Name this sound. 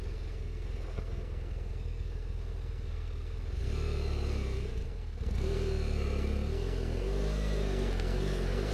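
motorcycle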